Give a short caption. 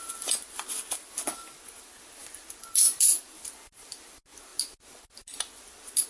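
A folding multitool being drawn from its pouch and opened. Soft rustles and small clicks come first.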